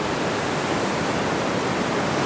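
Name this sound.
ocean waves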